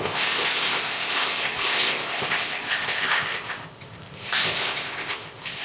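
Off-camera rustling and handling noise: one long stretch of hissy rustling, a short lull, then a second burst about four and a half seconds in that dies away.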